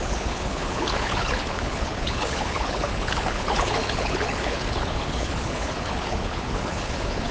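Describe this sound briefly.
Shallow brook water trickling and sloshing around a person wading in wellies and clearing a debris blockage.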